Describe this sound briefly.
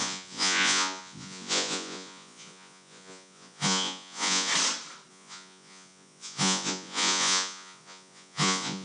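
Nerf blasters being fired during a dart fight.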